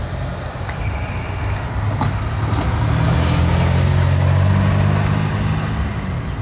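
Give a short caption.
A motor vehicle passing by.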